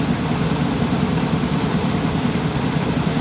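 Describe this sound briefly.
Mobile rice-milling machine (selep keliling) running steadily, its engine driving the huller as paddy is milled.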